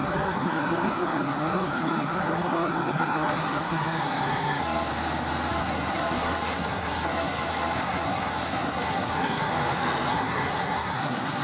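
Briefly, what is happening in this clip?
Steady drone of an airliner's turbofan engines and rushing air heard inside the cabin in flight.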